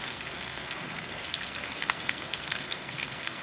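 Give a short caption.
Steady heavy rain falling on broad-leaved garden plants, a dense hiss speckled with individual drop hits.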